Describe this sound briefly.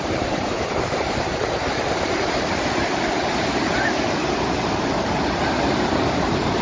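Ocean surf breaking and washing up onto a sandy beach: a steady, continuous rush of waves.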